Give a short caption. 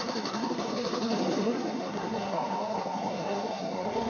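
GWR Castle-class four-cylinder steam locomotive working hard as it approaches, growing louder.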